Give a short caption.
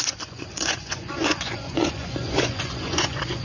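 A person chewing and biting cold spicy chicken feet with the mouth close to the microphone.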